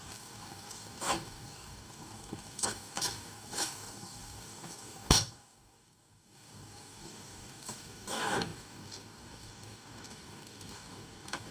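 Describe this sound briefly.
Metal spoon stirring thick white sauce and melting shredded cheese in a frying pan, clicking and scraping against the pan at irregular moments over a steady sizzle of the sauce cooking.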